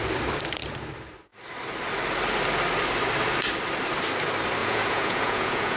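Steady hiss of indoor room noise, with a few faint clicks about half a second in, a brief drop almost to silence soon after, and one sharp tick near the middle.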